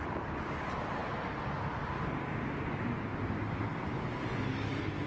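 Steady road traffic noise of a city street.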